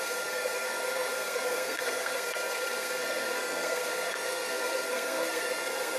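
Steady background noise with a faint high whine running through it, broken by three light clicks between about one and a half and four and a half seconds in.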